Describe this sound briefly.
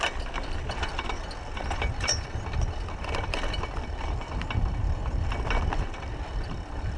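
Raleigh Ascent 26 mountain bike ridden over a rough dirt track: scattered clicks and rattles from the bike's chain and frame over a steady low rumble of tyres and wind on the microphone.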